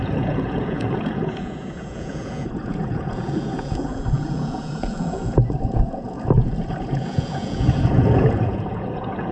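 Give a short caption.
Muffled, continuous water noise picked up by a camera underwater, swelling and fading.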